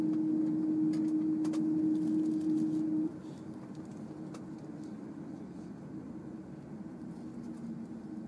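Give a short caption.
Steady Airbus A330-200 cabin drone with a strong steady hum while the aircraft taxis.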